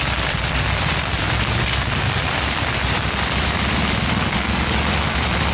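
Steady hiss of rain with the low, steady drone of a laden Mitsubishi Colt Diesel light truck's engine underneath as it pulls up a steep grade.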